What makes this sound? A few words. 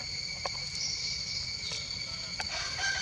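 rooster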